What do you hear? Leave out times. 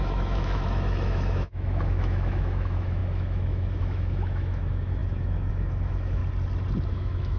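A steady low rumble.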